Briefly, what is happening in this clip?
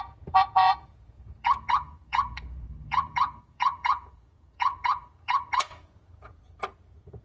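Toy horn of a 1:18 die-cast Porsche Panamera model, sounding from its small speaker.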